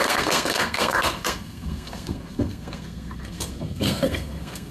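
A small group of people clapping, the applause dying away about one and a half seconds in, followed by a few faint knocks in the quiet room.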